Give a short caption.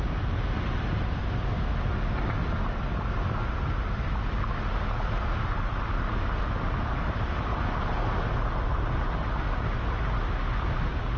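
A car driving, with a steady run of engine and road noise.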